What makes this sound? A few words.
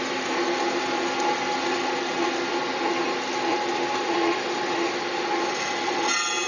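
crankshaft grinder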